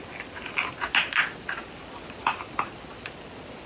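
Cooked king crab leg shell cracking and snapping in the hands: scattered sharp crackles, the loudest about a second in and right at the end.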